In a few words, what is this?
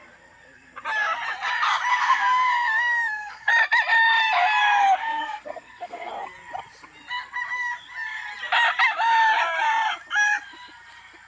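rooster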